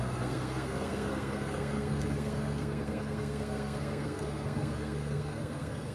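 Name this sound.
tractor engine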